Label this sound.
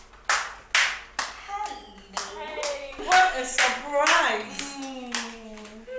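clapping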